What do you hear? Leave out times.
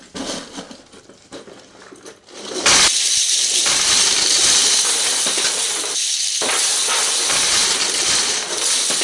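Keychains poured out of cardboard boxes onto a wooden desk.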